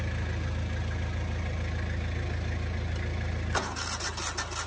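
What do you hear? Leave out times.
Engines running: a steady low engine hum.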